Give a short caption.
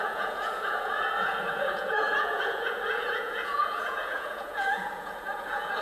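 Audience laughing and chuckling.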